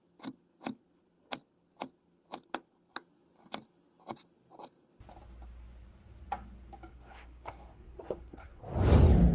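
A cleaver chopping raw pork belly on a wooden cutting board, about two sharp chops a second for the first five seconds. Then a low steady rumble with a spatula scraping and clinking against a bowl and pan, and from about nine seconds in a loud sizzle as the food goes into the hot frying pan.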